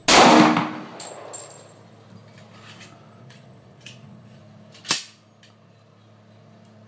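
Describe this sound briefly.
Kimber Eclipse .45 ACP pistol firing single shots.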